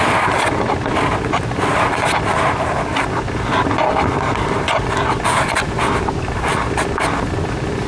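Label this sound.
kittens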